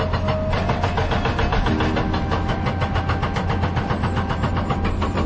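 Bus engine idling steadily, a low, even rumble while the bus stands waiting at a road blockage. A short sharp click near the end.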